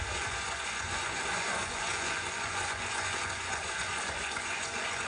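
Rumba percussion ensemble of timbales with cymbal, congas and bongos playing together: a dense, steady clatter of strokes with the cymbal's wash on top.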